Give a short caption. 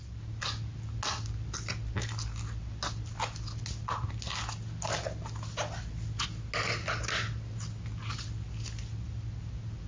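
Purple glitter slime being peeled out of a plastic container and stretched by hand, making a string of sticky crackles, pops and tearing sounds.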